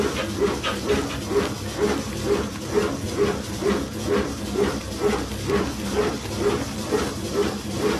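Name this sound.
machine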